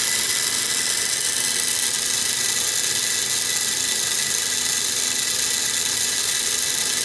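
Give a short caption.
Small electric motor and computer cooling fan of a homemade Peltier thermoelectric generator running, a steady high whir with a wavering whine.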